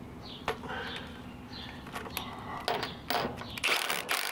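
Cordless Milwaukee impact driver tightening a nut onto a rack bolt: a few scattered knocks and clicks as the socket is fitted, then the driver's rapid hammering starting about three and a half seconds in.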